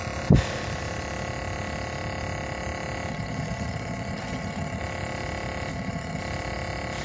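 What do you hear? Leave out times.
Steady outdoor hum made of several fixed tones.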